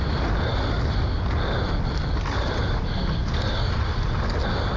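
Mountain bike ridden fast down a muddy race trail, heard from a camera on the rider: steady wind rush and rumbling tyre and trail noise, with the bike rattling and a high buzz that comes and goes.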